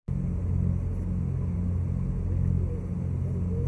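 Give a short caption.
An engine running steadily with a low, pulsing hum.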